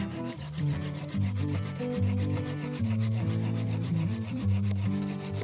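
Folding pruning saw cutting through a fallen branch, its teeth rasping through the wood in quick, even back-and-forth strokes.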